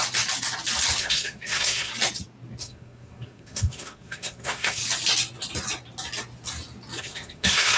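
Foil wrapper of a Topps Stadium Club Chrome trading-card pack crinkling in the hands, in bursts with a short pause about two and a half seconds in. It is loudest near the end, as the pack is pulled open.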